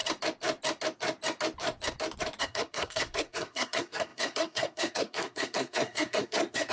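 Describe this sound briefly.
Epson FX-80 nine-pin dot-matrix printer printing slowly.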